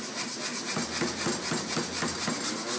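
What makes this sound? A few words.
power hammer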